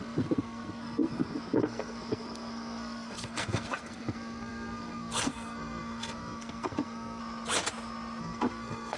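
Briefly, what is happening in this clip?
Brad nailer driving brads into pine boards: a dozen or so sharp, faint shots at uneven intervals.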